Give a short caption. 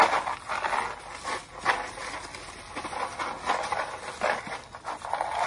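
Plastic bag and food packaging rustling and crinkling as they are handled, in irregular bursts.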